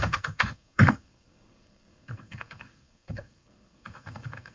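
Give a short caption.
Keystrokes on a computer keyboard.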